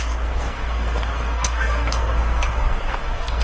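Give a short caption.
Eating sounds: a fork clicking and scraping on a plate, and chewing, heard as scattered small clicks over a steady low hum.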